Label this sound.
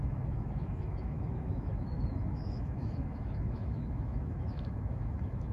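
crossing bell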